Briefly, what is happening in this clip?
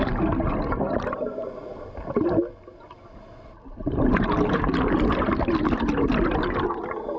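Scuba diver's regulator breathing underwater.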